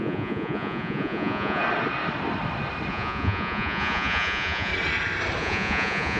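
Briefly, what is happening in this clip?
Boeing 737 jet engines at full takeoff thrust as the airliner lifts off and climbs away: a steady, loud roar with a thin whine running through it.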